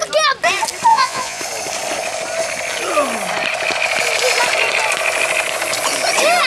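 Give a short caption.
Firework fountain spraying sparks.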